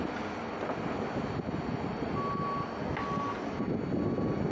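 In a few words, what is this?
backup alarm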